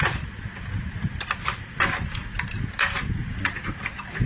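A string of sharp plastic clicks and snaps as a robot vacuum's plastic chassis and charging-contact mount are handled and pried apart, the loudest about two and three seconds in, over a low rumble.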